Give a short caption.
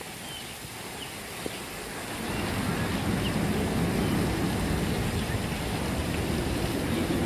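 Suburban outdoor ambience with faint bird chirps over a steady hiss.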